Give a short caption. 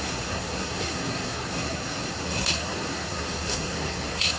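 Large tailor's shears cutting through suit jacket fabric in a series of strokes.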